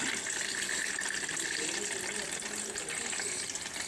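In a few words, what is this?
dishwasher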